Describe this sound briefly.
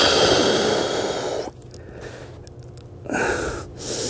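A man's heavy breathing through the reps of a prone dumbbell leg curl.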